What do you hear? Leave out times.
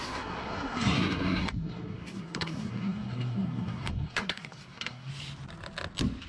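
Plastic roof moulding being pried and pulled up off a car roof.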